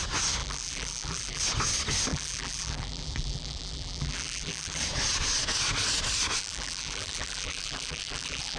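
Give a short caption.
A stiff plastic scrub brush scrubbing a fiberglass boat deck sprinkled with Bar Keepers Friend cleansing powder, in quick back-and-forth strokes.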